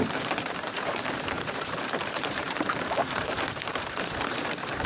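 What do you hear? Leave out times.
Steady rain falling, a dense hiss dotted with many small drop ticks.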